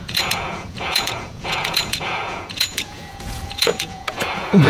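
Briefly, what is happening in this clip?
A toy revolver's hammer and trigger clicking as it is dry-fired over and over without firing.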